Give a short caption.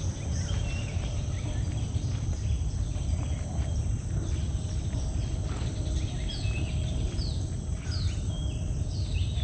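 Mangrove wetland ambience: birds giving many short, quick falling chirps over a steady high insect drone and a constant low rumble.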